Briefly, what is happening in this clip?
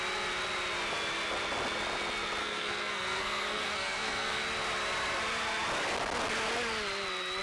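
Quadcopter's brushless motors and propellers whining steadily, picked up onboard.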